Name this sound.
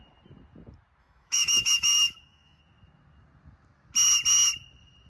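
whistle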